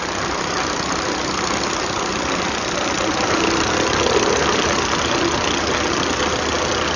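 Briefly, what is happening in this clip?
Coleman BT200X mini bike's small single-cylinder engine running during a ride.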